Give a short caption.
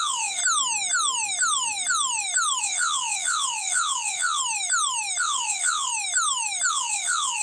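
Alarm tone from an M3766 tone-generator IC circuit played through a small loudspeaker, set to mode 1.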